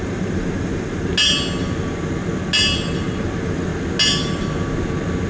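Memorial bell tolled in slow single strokes, about one every second and a half, four strokes in all, each ringing on briefly, over a low steady rumble.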